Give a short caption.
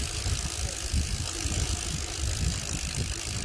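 Mountain bike riding over a dirt track: wind buffeting the microphone and tyre rumble throughout.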